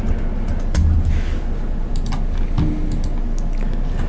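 Computer keyboard and mouse: a scattering of faint, light keystrokes and clicks.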